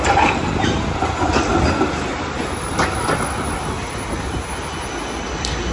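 A city tram running along the street: a steady rumble of wheels on rails, with a faint high-pitched squeal partway through.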